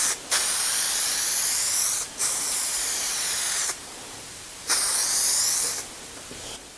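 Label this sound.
spray can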